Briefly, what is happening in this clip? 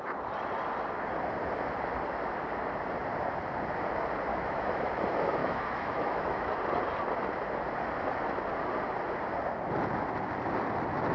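Steady rushing of wind over the camera's microphone in flight under a paraglider.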